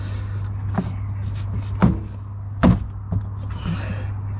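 Plastic access cover on a BMW E61's engine undertray being pushed back up and clipped shut: a few small knocks, then two sharp clicks a little under a second apart, over a steady low hum.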